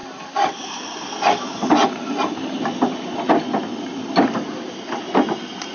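15-inch gauge steam locomotive River Esk standing on a turning turntable, hissing steam steadily, with a dozen or so sharp irregular clanks and knocks from the moving turntable and engine.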